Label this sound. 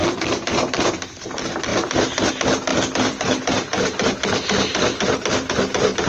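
dog scratching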